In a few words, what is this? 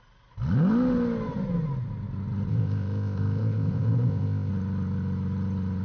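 car engine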